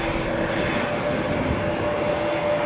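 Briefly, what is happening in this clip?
Boeing 787 Dreamliner's turbofan engines running as the airliner taxis.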